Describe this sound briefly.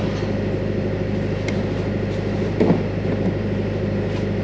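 Scattered metal knocks and clanks from a pry bar being worked against the pipe and seal of the excavator's hydraulic oil cooler, over a steady low hum.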